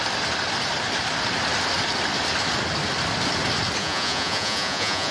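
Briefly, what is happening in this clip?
Heavy hail falling during a severe hailstorm, hailstones pelting the ground in a dense, unbroken noise that stays steady throughout.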